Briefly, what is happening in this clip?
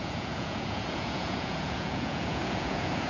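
Heavy ocean surf breaking and washing into a rocky cove.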